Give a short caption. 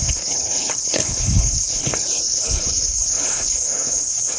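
A steady high-pitched insect chorus, with footsteps on grass and a dirt path scuffing and thudding unevenly beneath it and a few sharp clicks.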